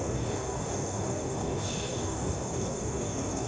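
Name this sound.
insects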